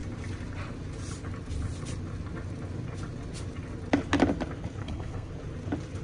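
Salt poured from a carton into a small plastic tub: a soft patter with a few light clicks and taps about three and a half seconds in. A spoon clicks once against the tub near the end.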